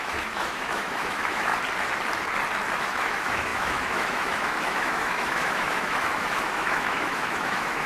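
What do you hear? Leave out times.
The last notes of a piano die away.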